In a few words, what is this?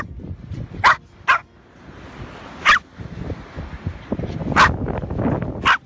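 dog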